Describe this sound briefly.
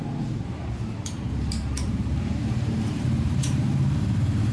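Small metal and plastic parts clinking and tapping against each other and a screwdriver as a soda-fountain valve is taken apart.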